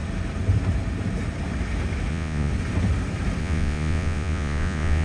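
Steady low rumble of a Saab 9-3 Aero's engine and road noise heard from inside the cabin while driving at speed, with no clear rise or fall in revs.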